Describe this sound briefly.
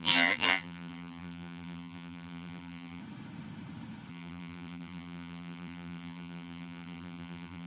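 Steady low rumble of wind on the microphone mixed with a vehicle engine running.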